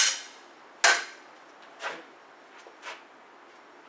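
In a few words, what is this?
sabre blades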